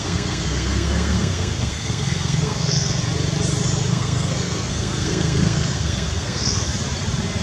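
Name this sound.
ambient noise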